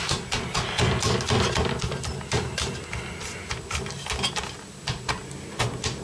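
Irregular sharp clicks and light rattling as a hand spreads damp shelled sunflower seeds across a metal baking tray, the seeds and fingers tapping the tray. The clicks come thick and fast for about three seconds, then thin out to occasional taps.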